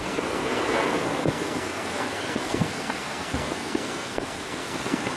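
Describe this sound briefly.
Mount Yasur erupting: a continuous rumbling roar from the ash column jetting out of the crater vent, with a crackle of short spikes.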